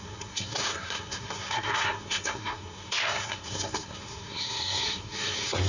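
Small handling noises in a small room: scattered light clicks and knocks, a short rustle about five seconds in, and a heavier thump just before the end.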